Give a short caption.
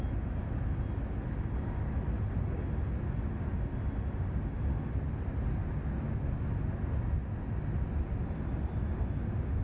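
Running noise of a JR West local electric train at speed, heard from the front of the train: a steady rumble of wheels on the rails and the running gear, with a faint thin whine that comes and goes.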